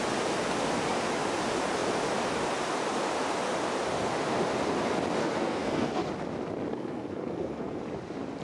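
Sea surf washing in over a flat sandy beach: a steady rush of breaking waves and foam, with some wind on the microphone. The hissing upper part of the sound drops away about six seconds in.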